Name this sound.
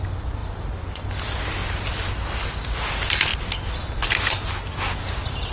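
air rifle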